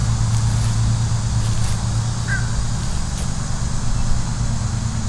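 Outdoor ambience: a steady low rumble with one short bird chirp about two and a half seconds in.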